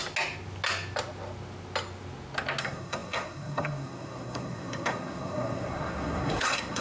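Metal pin spanner clicking against the stepped spring-preload adjuster collar of a Honda CBR250R's rear shock absorber as it is worked round to change the preload setting: a dozen or so sharp, irregular clicks, the loudest a little before the end.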